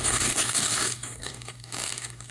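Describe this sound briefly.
Plastic packaging crinkling and rustling as it is handled, in irregular bursts.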